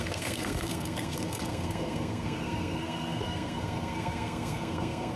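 Plastic crab-stick wrapper crinkling and crackling as it is pulled open, over a steady low hum; the crackling stops after about a second and a half, leaving the hum with a few small clicks.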